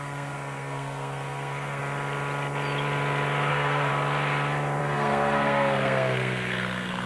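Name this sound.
light aircraft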